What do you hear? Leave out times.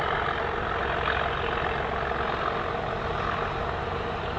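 Two Class 37 diesel locomotives, 37 411 and 37 416, working in tandem on a freight train. Their English Electric V12 diesel engines run steadily and grow louder as the locomotives approach.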